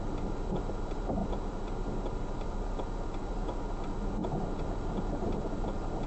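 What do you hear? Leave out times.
A car's indicator flasher ticking at a steady, regular rate inside the stopped car, over a constant low hum.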